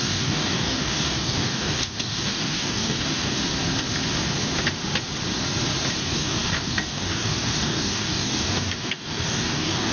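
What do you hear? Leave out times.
A steady rushing noise runs throughout.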